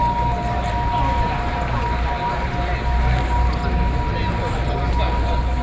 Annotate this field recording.
Protest, University students gathered to protest the government, Occupied Executive Yuan, Binaural recordings